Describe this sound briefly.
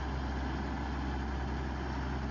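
Caterpillar D8R bulldozer's diesel engine idling steadily.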